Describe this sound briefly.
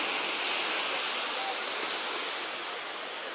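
Baltic Sea surf.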